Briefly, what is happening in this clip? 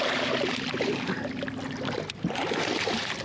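Water splashing and sloshing as a hooked bass is fought at the surface beside a small boat, with irregular clicks and knocks.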